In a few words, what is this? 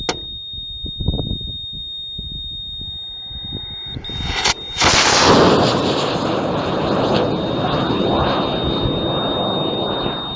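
rocket motor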